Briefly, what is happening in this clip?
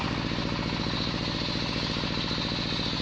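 Large circular sawmill blade running steadily under power while ripping a coconut log lengthwise.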